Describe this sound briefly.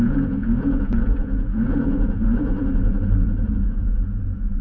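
Toyota Chaser JZX100's straight-six engine running steadily.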